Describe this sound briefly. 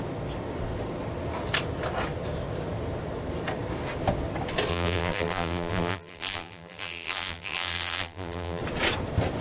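Light metallic clinks of the washer and nut being handled.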